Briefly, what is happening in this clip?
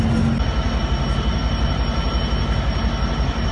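Rail sounds across cut clips.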